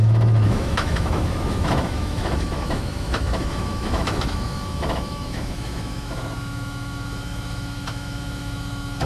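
Truck driving inside a parking structure: its engine hum swells loudest about half a second in, then scattered knocks and rattles sound over the next few seconds, and the engine settles into a quieter, steady hum in the second half, with one more knock near the end.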